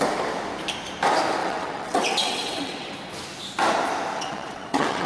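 Tennis balls struck by racquets and bouncing on a hard court during a rally: a string of sharp pops roughly a second apart, each ringing briefly under the covered court's roof.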